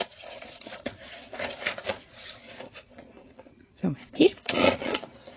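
Paper being handled and slid on a sliding-blade paper trimmer, with soft rustles, small taps and the blade carriage rasping along its rail as it cuts a strip of paper. A louder scrape comes about four and a half seconds in.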